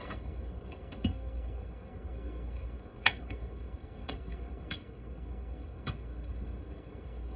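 Metal tongs clinking against a stainless steel skillet as pieces of steak are turned: a handful of sharp clicks, the loudest about three and four and a half seconds in, over a low steady hum.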